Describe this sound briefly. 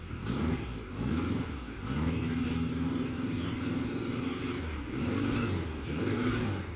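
Subaru EJ25 2.5-litre quad-cam flat-four, newly fitted in a VW T3 van, running after its first start.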